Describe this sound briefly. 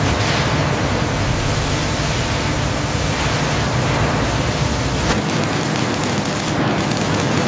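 Steady hissing, crackling noise of industrial plasma cutting and welding sparks.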